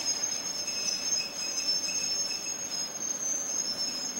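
Crickets trilling steadily in two high pitches over a faint low rumble.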